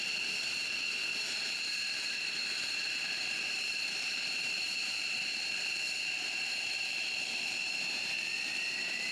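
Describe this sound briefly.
F-15J Eagle fighter's jet engines running on the ground with a loud, steady high-pitched whine.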